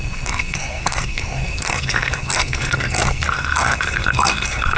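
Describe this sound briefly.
Wacaco handheld espresso maker being hand-pumped, a run of quick soft clicks.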